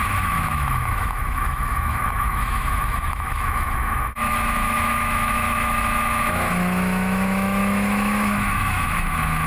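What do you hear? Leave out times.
Porsche 911 GT3's flat-six engine driving the car on the road, under heavy wind and road noise.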